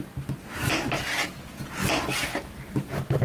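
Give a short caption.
A knife chopping peeled zucchini on a cutting board in a run of sharp knocks, with a hen clucking at times.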